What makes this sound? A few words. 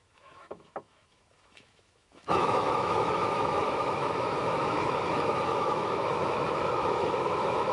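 propane torch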